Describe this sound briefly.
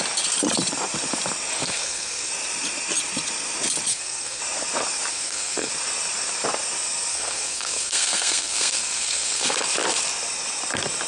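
Metal silverware and camp kitchen gear clinking and rattling as they are rummaged through in a plastic storage tote, in scattered short clicks with a few louder rustling knocks.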